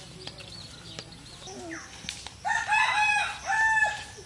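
A rooster crowing once, a loud call of several held notes starting about two and a half seconds in and lasting under two seconds.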